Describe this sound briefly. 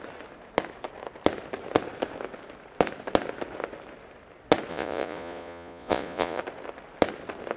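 Aerial fireworks display.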